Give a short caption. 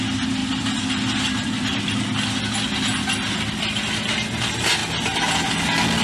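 Tank fitted with mine-clearing rollers driving on a gravel road.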